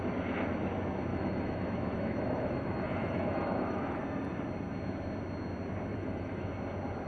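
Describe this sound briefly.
Long freight train hauled by seven diesel locomotives working upgrade.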